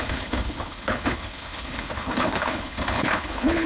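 A clear plastic bag and a brown paper bag being handled and pulled open, crinkling and rustling in irregular sharp crackles, the loudest about three seconds in.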